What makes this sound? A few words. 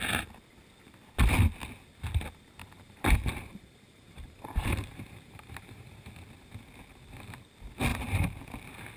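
underwater camera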